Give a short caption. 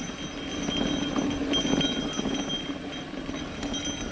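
Mountain bike rolling fast down a rocky dirt trail: tyres on dirt and rock over a steady rush of noise, with frequent knocks and rattles from the bike as it hits rocks and bumps.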